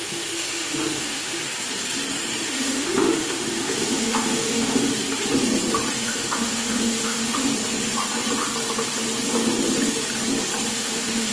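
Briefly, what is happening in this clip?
Bathroom sink faucet running, water streaming into a ceramic basin and over a washcloth held under it.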